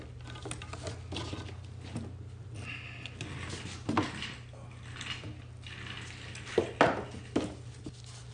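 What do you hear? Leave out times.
Scattered clicks, light knocks and rustling as gloved hands work the fuel line fittings and wiring connector loose from the fuel pump module on top of a fuel tank. A steady low hum runs underneath.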